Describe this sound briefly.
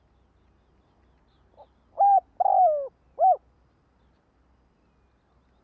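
Spotted dove cooing: five short phrases of three or four notes each.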